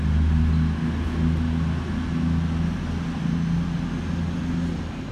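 Underfloor diesel engines of a CrossCountry Voyager diesel multiple unit running with a steady low drone, easing slightly toward the end.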